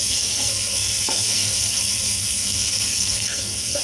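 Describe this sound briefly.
Chopped garlic and onions sizzling in hot oil in a pot, a steady hiss, with a couple of light taps of a plastic spatula against the pot as they are stirred.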